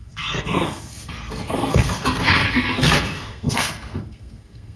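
Dogs vocalising while they play-fight: a run of short, noisy, irregular calls lasting about four seconds, loudest in the middle.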